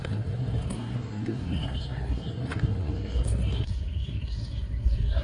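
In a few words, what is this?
bird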